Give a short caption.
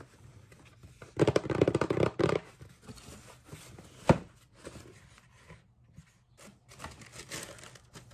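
Rustling, crinkling and tearing, as of paper or plastic being handled, with scattered sharp clicks and knocks.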